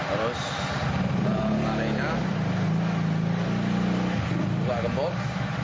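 A motor vehicle engine running close by, a steady low hum that grows louder about one and a half seconds in and drops back after about four seconds, with faint voices over it.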